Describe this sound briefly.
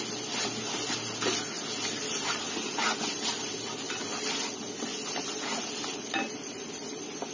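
Guava halwa sizzling in ghee in a kadhai while it is stirred.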